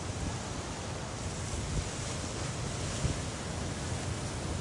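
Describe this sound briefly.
Ocean surf breaking at the foot of a high sea cliff: a steady rushing that swells several times as waves come in, with wind buffeting the microphone.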